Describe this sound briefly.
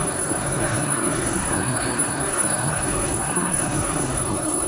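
Model turbine jet engines on RC jets: a steady rushing exhaust noise with a thin, high whine that glides down and back up in pitch as the jets pass low and come in to land.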